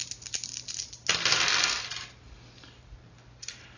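Three six-sided dice rattled in the hand, a fast run of small clicks, then thrown and tumbling across the table for about a second, halfway in.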